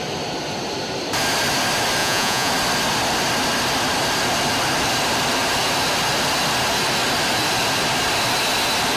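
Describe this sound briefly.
F-35 Lightning II's F135 turbofan running on the ground while the jet taxis: a steady jet rush with a high whine.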